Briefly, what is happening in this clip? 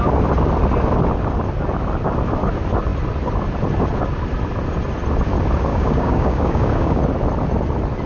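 Safari vehicle driving, a steady rumble of engine and road noise with wind buffeting the microphone.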